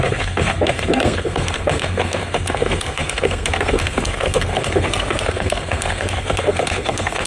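Addi King circular knitting machine turned by its hand crank: a quick, steady run of clicks as the needles rise and fall past the carriage.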